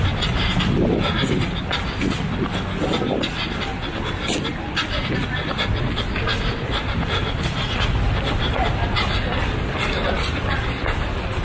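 A runner breathing hard close to the microphone while running, with the irregular footfalls of many runners on pavement.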